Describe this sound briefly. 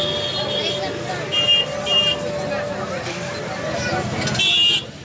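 Crowd chatter with repeated short, high-pitched horn toots, several in quick pairs, from motorcycles edging through the crowd.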